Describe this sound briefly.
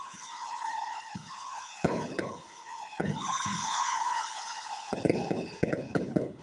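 Fireworks display going off: many irregular bangs and pops in quick succession, mixed with whistles that fall in pitch.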